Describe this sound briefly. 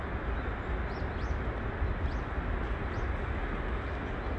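Steady outdoor background noise with a heavy low rumble, and a few faint, short, high bird chirps.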